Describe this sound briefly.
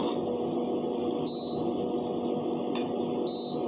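Chopped onions and tomatoes frying in oil in a pan, a steady sizzle with a low hum under it, and a couple of faint clicks of the metal spatula against the pan.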